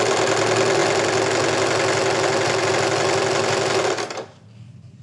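Electric domestic sewing machine running at a steady speed, stitching a bias strip closed around piping cord, then stopping about four and a half seconds in.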